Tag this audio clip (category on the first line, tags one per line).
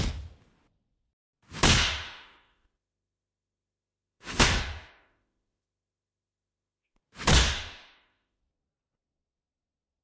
Sound effects > Human sounds and actions
anime
arm
attack
bang
battle
boom
brawl
combat
decking
explosion
fate
fight
fighter
fighting
firecracker
heavy
hit
impact
karate
kick
kicking
koyama
kung-fu
martialarts
melee
punch
punches
punching
TMNT
yasomasa